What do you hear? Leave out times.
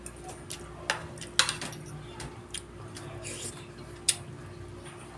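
Metal fork and spoon clinking and scraping against a plate and a soup bowl while eating, in scattered sharp clicks.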